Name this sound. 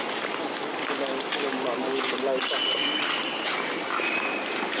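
outdoor ambience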